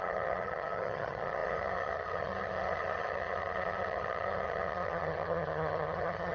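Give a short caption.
Multirotor drone's electric motors and propellers whirring steadily, close to the on-board camera, with a high whine over a low rumble.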